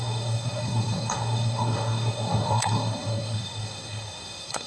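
Two sharp computer mouse clicks, about two seconds apart, over a faint low hum; otherwise near silence.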